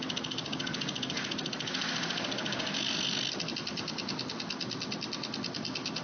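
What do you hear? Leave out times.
Devon Tread 1 watch's motor-driven time belts running.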